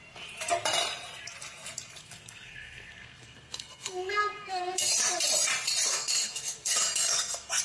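Metal utensil scraping and clinking against a metal wok and a steel bowl as thick fish curry is poured and scraped out. A few clinks about a second in, then a quick, busy run of sharp clinks from about five seconds in.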